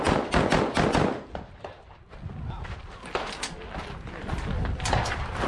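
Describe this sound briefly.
Competition pistol fired in about six quick strings of several shots each, with short pauses between strings.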